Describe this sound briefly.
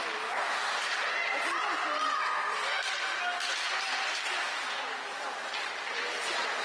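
Ice hockey game in an echoing arena: scattered sharp knocks and slams from sticks and the puck striking the boards, over spectators' voices.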